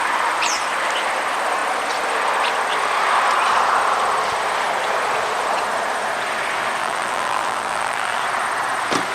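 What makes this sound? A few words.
guinea fowl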